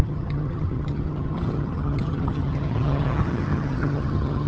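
Outdoor traffic noise with a vehicle passing, swelling about three seconds in, and small scattered clicks over it.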